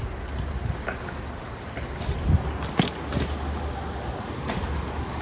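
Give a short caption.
A bicycle being ridden over pavement: a steady wind rumble with rattling clicks and knocks from the bike.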